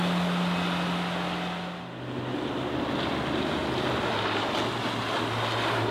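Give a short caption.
Suzuki 80 hp four-stroke outboard on a rigid inflatable boat running at speed, a steady engine note over rushing water and wind.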